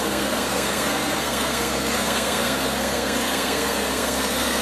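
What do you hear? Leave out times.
Borewell drilling rig running steadily while compressed air blows water up out of a freshly drilled borewell. The water gushes from the casing and splashes onto the ground, a sign that the bore has struck water (a yield of about 2.5 inches).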